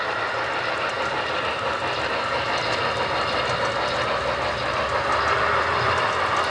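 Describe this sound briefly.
HO scale model trains running past on the layout, their wheels rolling along the track with a steady low hum.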